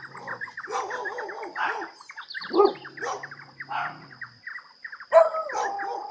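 Dogs barking, the loudest bark about five seconds in, over many birds chirping rapidly and a steady high-pitched whine.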